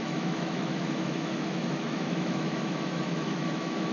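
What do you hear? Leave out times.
Wood lathe running steadily at speed, a constant motor hum and whir with a faint high whine, as friction polish is burned in with a pad held against the spinning turning.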